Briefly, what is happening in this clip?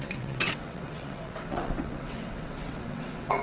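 Metal kitchen utensils clinking and clanking against pans and bowls at irregular intervals, over a steady low hum.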